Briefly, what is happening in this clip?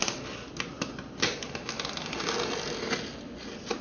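Small pocket knife slitting the packing tape on a cardboard shipping box: scratching and rustling of tape and cardboard with irregular clicks.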